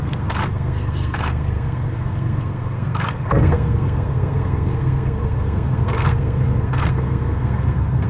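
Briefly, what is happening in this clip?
Boat engine idling with a steady low hum.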